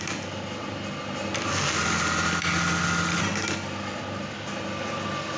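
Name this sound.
sewing machine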